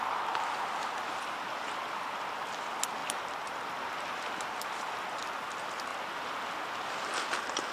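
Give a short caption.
Steady rush of a river, with scattered light clicks and knocks over it.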